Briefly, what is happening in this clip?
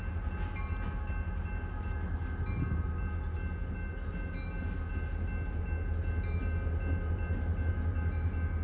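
Diesel locomotive engine running with a steady low rumble as a Montana Rail Link unit works the yard.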